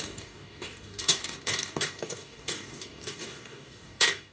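A run of light clicks and knocks, with one louder knock about four seconds in.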